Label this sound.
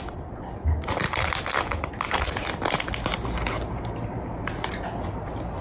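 plastic packaging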